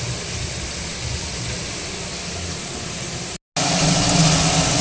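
A faint steady hiss, then after a brief dropout a louder sound of water being poured into a pan of hot tomato-onion masala, splashing and sizzling.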